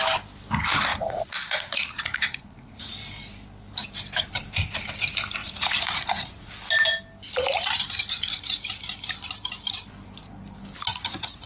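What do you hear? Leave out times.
Kitchen prep sounds: a wire whisk clicking rapidly against a glass bowl as it beats egg yolks, with clinks and scrapes of utensils and a ladle stirring batter in a glass bowl. A short ringing tone opens the sequence.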